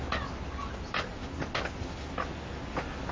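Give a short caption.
Dough being pressed flat and rolled out with a wooden rolling pin on a plastic sheet over a wooden table.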